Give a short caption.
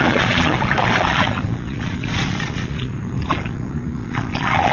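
Shallow water splashing and sloshing in several irregular bursts as a person wades, plunges a conical bamboo fish trap and gropes with her hands in the water.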